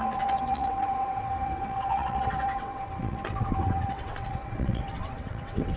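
A steady siren-like tone held at one pitch, fading out about four and a half seconds in, over a low background rumble.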